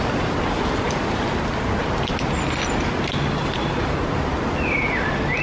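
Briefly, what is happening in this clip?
Outdoor garden ambience.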